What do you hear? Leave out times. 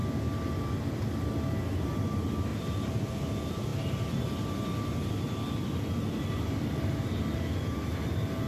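Concrete block-making plant machinery running: a steady low mechanical drone with a constant high whine over it.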